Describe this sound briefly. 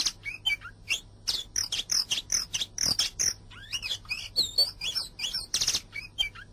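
Birds chirping and twittering in quick, varied calls, with several short breaks where the calls stop.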